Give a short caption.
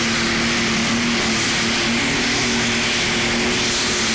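John Deere Pro Stock pulling tractor's turbocharged diesel engine at full load pulling the sled.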